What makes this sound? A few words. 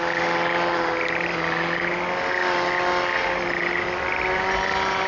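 frog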